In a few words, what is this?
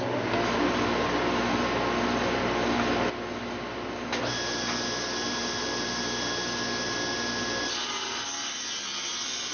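table saw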